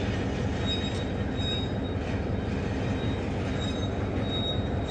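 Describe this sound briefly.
Goods train of railway tank wagons rolling past as it pulls out, a steady rumble of wheels on rail.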